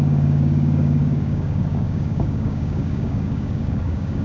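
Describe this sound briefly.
V8 of a 1974 C3 Corvette running through side-exit exhaust pipes while driving, heard from the open cockpit.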